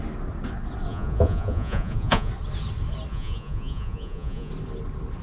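Sailboat's inboard engine running steadily at low revs, with a few knocks on deck and a sharp click in the middle. Small birds chirp several times partway through.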